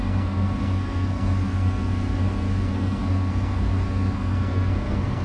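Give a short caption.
Excavator's diesel engine running steadily, heard from inside the cab.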